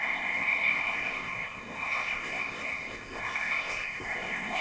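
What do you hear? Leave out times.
Dirt bike engine running hard on a trail ride, its pitch rising and falling over and over as the throttle is opened and closed.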